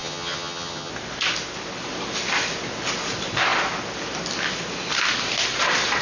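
Sheets of paper rustling and being handled on a table, a string of short, sharp rustles that come more often toward the end.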